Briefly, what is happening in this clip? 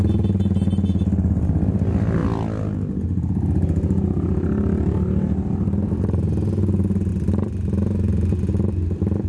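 Motorcycle engine running steadily at low speed.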